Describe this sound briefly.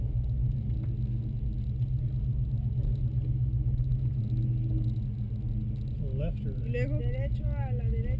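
Car driving slowly through town streets, heard inside the cabin: a steady low engine and road rumble, with faint voices over it.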